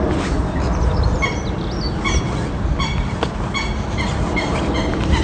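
Birds calling: a run of short repeated call notes, each with bright overtones, starting about one and a half seconds in and coming in quick clusters until near the end.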